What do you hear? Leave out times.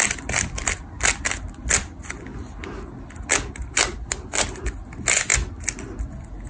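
Yulong V2 Magnetic stickerless 3x3 speedcube being turned by hand, its plastic layers clicking sharply in quick, irregular clusters.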